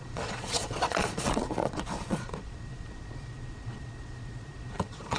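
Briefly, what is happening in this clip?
Cardboard toy box handled and turned over in the hands.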